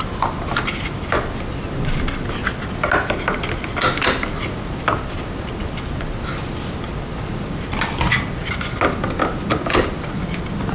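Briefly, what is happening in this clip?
Large hollow plastic Mega Bloks First Builders blocks clicking and clacking as they are pressed together and set down on a tabletop. The clicks come in irregular clusters of a few sharp snaps, with short pauses between them.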